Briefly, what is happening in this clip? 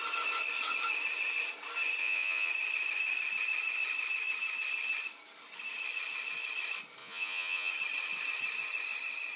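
Bandsaw running and cutting through a thick pine block, with a steady high whine from the blade under load. It drops off briefly several times as the cut pauses.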